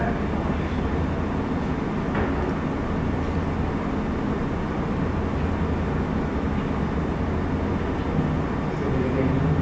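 Meeting-room background: a steady low hum, with faint murmured voices for a moment near the end.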